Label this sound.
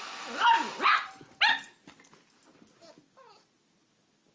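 dog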